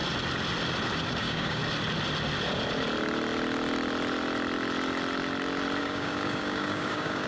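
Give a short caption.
Motorcycle engine under acceleration at road speed, its pitch climbing steadily in several long pulls that each break off suddenly at a gear change. A steady rush of wind on a helmet-mounted microphone runs underneath.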